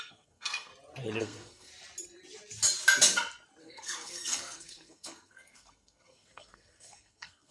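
Metal spoon and ladle scraping and clinking against an aluminium kadai while stirring a thick, wet fish curry, in irregular strokes; the loudest scrape comes about two and a half seconds in, with a few light clicks near the end.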